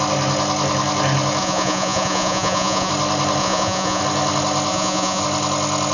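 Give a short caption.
Adept CIM Centre CNC milling machine running steadily as its spindle-driven cutter carves a 3D relief into a block of hardwood.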